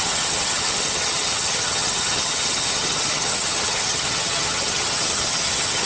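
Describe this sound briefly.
Portable bandsaw mill's engine running steadily with the band blade finishing a cut through a white oak log.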